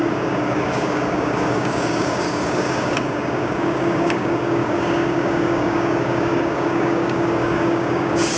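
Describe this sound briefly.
Winton RD5 CNC coax cable bender working through a rotary-wipe bending cycle on semi-rigid coax: a steady machine hum, with several short hisses of compressed air from its pneumatic cylinders and scattered light clicks as the carriage feeds and the tooling moves.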